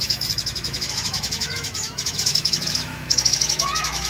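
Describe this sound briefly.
Young pied starlings (jalak suren) begging while being hand-fed: high, fast rasping calls in runs broken by short pauses, with a few short chirps.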